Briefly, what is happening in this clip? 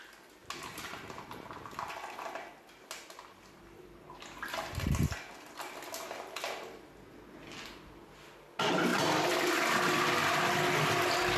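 Dry popcorn rustling and crunching faintly as a hand stirs and presses it in an empty toilet bowl, in short irregular bursts.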